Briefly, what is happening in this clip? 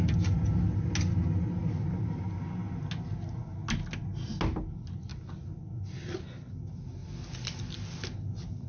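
Carrier Performance 96 two-stage gas furnace starting up: the draft inducer runs with a steady hum and faint tone.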